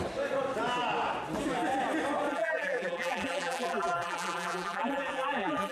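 Men's voices shouting over one another, loud and continuous, echoing in a large hall.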